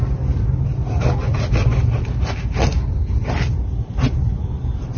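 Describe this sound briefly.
Knife slicing and tearing through the membrane and meat of a skinned whitetail deer carcass as a shoulder is cut free: faint, irregular short scraping and tearing strokes over a low steady rumble.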